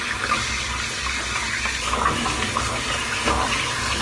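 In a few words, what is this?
water tap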